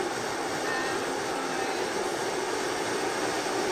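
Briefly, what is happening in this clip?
High-powered countertop blender running at full speed, grinding dry nori sheets with sweet potato starch into a powder.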